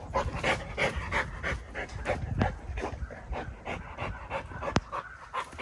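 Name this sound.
dog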